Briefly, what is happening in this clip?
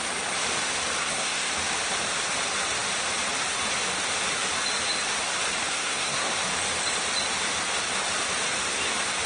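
Steady rush of running water, even in level throughout with no surges or pauses.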